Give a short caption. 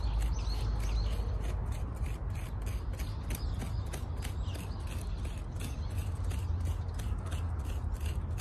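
A fast, even series of short clicks running on throughout, over a low rumble.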